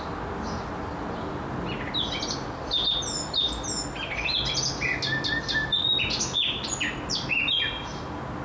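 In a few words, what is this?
songbird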